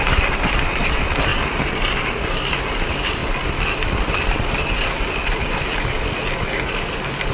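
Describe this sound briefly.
Timemore Chestnut C2 hand coffee grinder being cranked steadily, its steel conical burrs crunching coffee beans at the finest grind setting.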